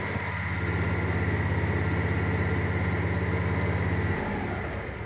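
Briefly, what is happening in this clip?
The Kohler engine of a 2012 Exmark Turf Tracer walk-behind mower running steadily.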